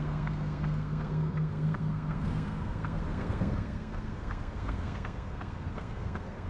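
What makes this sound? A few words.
footsteps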